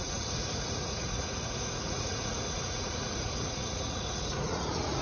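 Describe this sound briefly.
Oxy-acetylene brazing torch burning with a steady hiss as copper refrigerant line joints are brazed to a new AC compressor.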